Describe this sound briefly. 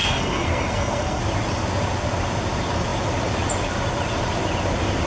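Outdoor garden ambience: a steady low rumble with faint, scattered bird chirps.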